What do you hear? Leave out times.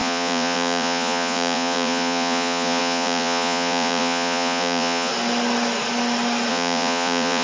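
Countertop blender running at high speed, blending orange and kale into a smoothie.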